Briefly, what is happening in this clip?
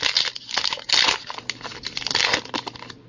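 A 2020 Topps Gypsy Queen baseball card pack being torn open.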